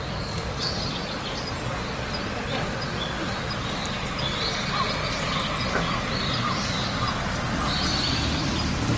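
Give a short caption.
Birds calling outdoors: short calls in quick groups of two or three, a burst of higher chirps early on, over a steady low background rumble.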